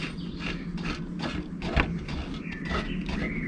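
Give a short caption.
Small irregular clicks and taps of a hand unscrewing the oil-line ball-valve fitting from under a Velocette motorcycle's oil tank, over a steady low hum.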